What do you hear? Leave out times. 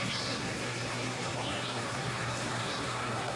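Steady trickling of running water, with a faint low hum beneath it and a few faint short high chirps.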